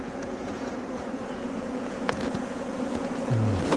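Steady buzzing hum of a colony of native Irish honeybees crowding a lifted brood frame from an open hive, the bees agitated. A sharp click sounds about two seconds in and a knock near the end.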